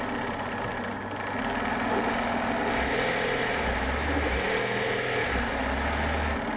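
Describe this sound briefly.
A motor or engine running steadily.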